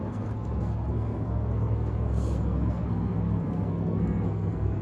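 Low engine rumble of a passing motor vehicle, swelling about a second in and holding steady for a few seconds.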